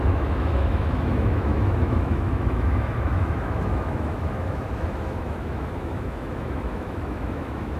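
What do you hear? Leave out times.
Jet airliner engine noise.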